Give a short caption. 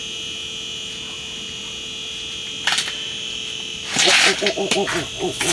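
A faint, steady high-pitched whine.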